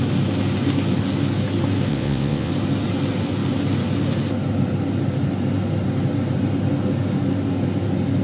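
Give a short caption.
Chicken hearts, carrot and onion frying in a non-stick pan: a sizzle over a steady low hum.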